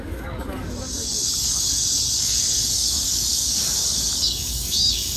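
A steady, loud chorus of cicadas buzzing high-pitched. It sets in about half a second in, after a moment of crowd chatter, and grows louder near the end.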